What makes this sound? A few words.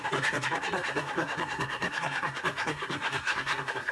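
scratch ticket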